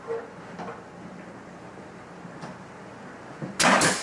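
Pneumatic nail gun firing once near the end, driving a nail through crown molding: a single sharp, loud crack with a short tail. Before it there is only faint room noise.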